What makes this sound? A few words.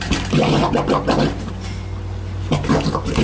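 bubbles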